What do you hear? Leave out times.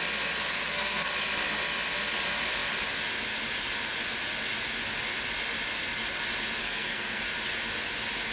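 Steam locomotive hissing steadily while standing, with no exhaust beats, and a thin high whistle-like tone over the hiss.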